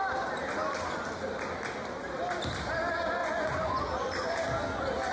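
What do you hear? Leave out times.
Basketball dribbled on a hardwood gym floor.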